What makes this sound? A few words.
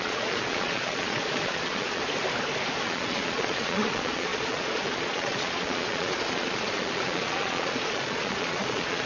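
stream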